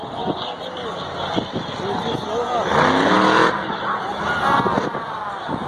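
Earth Shaker monster truck's engine revving, loudest about three seconds in as its pitch rises, over the hubbub of the stadium crowd and nearby voices.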